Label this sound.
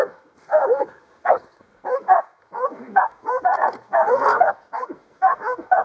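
dog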